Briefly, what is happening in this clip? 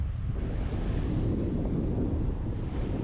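Wind rumbling steadily on the microphone, with small waves washing up onto a sandy shore in irregular swells.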